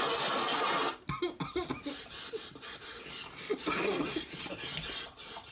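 Vine clip audio from a laptop speaker: a loud, even hiss-like noise that cuts off sharply about a second in, then quieter clip sound with short low voice fragments, and stifled laughter and breathing near the end.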